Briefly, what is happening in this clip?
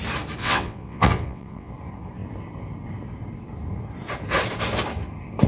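Slotted spatula scraping and pressing a potato flatbread around a nonstick frying pan as it is turned and puffs up.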